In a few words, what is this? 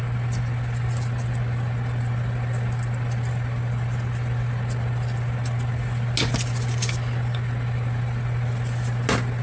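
crafting handling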